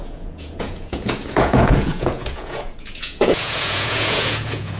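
A few knocks and thumps, the loudest about one and a half seconds in. From about three and a half seconds in comes the rustle and scrape of cardboard as a shipping box's flaps are opened and an inner box is slid out.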